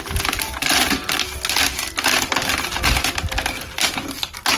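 Irregular clicks and scratches of a tool scraping loose granular bonsai soil from the surface of a pot.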